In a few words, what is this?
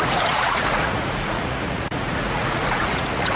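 waves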